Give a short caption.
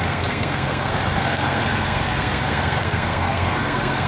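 Off-road 4x4 engine revving up and down repeatedly as the vehicle drives through mud, over a steady low hum.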